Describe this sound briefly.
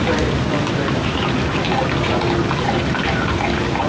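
Puppy chewing on a piece of cucumber: faint, irregular small crunching clicks.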